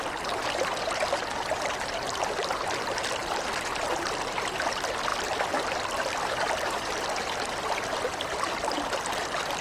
Boulder, CO, USA - slow water
Ice fishing on the south boulder creek